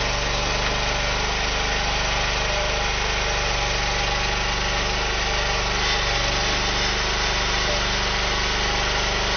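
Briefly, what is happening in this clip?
Mini tracked skid steer's engine idling steadily while the machine stands still.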